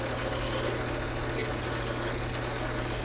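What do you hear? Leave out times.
Small metal lathe running under power, its chuck spinning a brass workpiece while a 17/64 in twist drill in the tailstock bores the tap-drill hole for a 5/16 fine thread: a steady motor hum with cutting noise.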